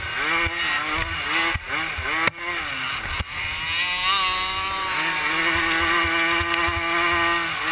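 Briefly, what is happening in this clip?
Youth 90 cc ATV engine heard from the rider's helmet.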